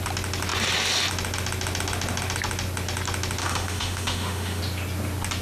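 A quick, evenly spaced run of small plastic clicks from a computer keyboard or mouse for about four seconds as photos are flicked through, with a short breathy hiss about half a second in. A steady low hum runs underneath.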